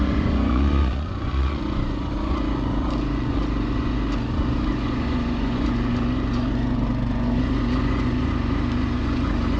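Small motorcycle engine running under way on a rough dirt track. Its note rises briefly at the start and dips about a second in, then holds steady.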